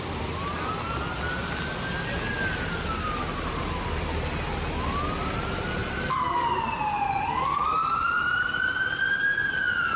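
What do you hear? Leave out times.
Emergency vehicle siren wailing.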